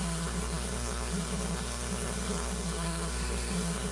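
Steady low electrical mains hum with its overtones, unchanging, with no speech over it.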